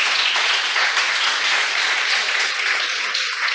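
Congregation applauding, a steady clatter of many hands clapping.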